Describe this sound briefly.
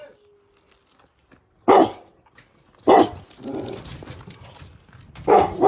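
A dog barking in repeated bouts of several sharp barks, with short silent gaps between the bouts.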